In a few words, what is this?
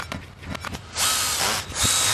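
power drill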